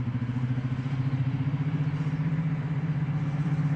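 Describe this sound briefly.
Heritage diesel locomotive passing with a building rush of wheel and engine noise.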